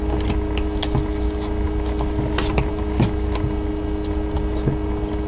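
Trading cards being handled and shuffled by hand: scattered soft ticks and taps of card edges, a couple of them louder a little past halfway, over a steady electrical hum.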